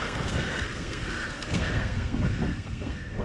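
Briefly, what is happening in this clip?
Electric mountain bike riding fast down a dirt trail: wind buffeting the microphone over the rumble of knobby tyres on dirt.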